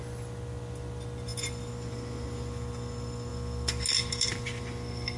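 Sharp metallic clinks of a steel cleaning rod and chamber gauge, typical of a stuck gauge being tapped out of a rifle chamber: a faint tap about one and a half seconds in, then a quick cluster of bright, ringing clinks about three and a half seconds in.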